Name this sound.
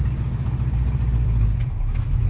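truck engine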